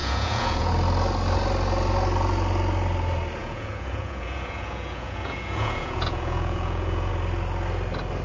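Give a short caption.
Diesel engines of a JCB backhoe loader and a Mahindra tractor running as the loader lifts and dumps buckets of soil into a trolley. The engine note rises and falls, with abrupt shifts in level and pitch a few times.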